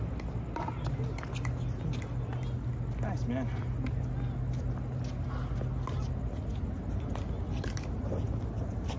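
Sharp hollow pops of a plastic pickleball struck by paddles, a few scattered hits: one about half a second in and two more in the second half, with a low steady hum underneath.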